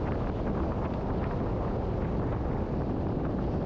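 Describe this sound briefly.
Steady, loud wind buffeting the camera microphone as a skier moves downhill on a selfie-stick camera.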